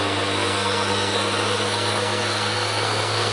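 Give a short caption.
Built 5.9 L Cummins common-rail diesel in a Dodge Ram running on a chassis dyno. It holds a steady note.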